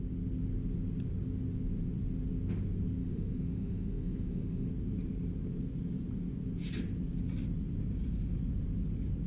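A steady, loud low machine hum and rumble, with a few light clicks, the clearest about six and a half seconds in.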